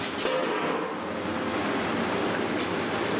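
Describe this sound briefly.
Indistinct voices and movement.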